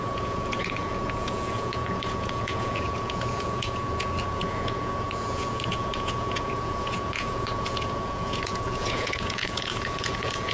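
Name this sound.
wire handling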